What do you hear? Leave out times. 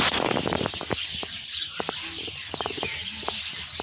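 Dense, continuous chirping of many small birds around the aviaries.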